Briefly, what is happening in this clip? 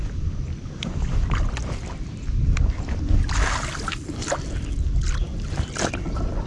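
Hooked fish thrashing and splashing in shallow river water as it is played in and netted, with water sloshing and scattered sharp clicks.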